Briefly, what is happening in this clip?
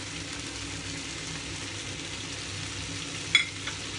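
Eggplant pieces sizzling and frying in a nonstick wok as a spatula stirs them, with a steady hiss.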